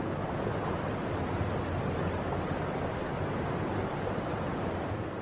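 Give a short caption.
Waterfall.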